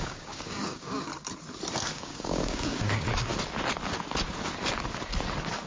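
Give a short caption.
Footsteps crunching through snow, with irregular scrapes and knocks of gear being carried.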